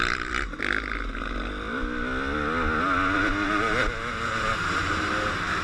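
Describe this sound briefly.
Two-stroke KTM 250 SX motocross bike engine revving up and down over and over as it is ridden hard around the track, with a steady rushing noise and occasional knocks.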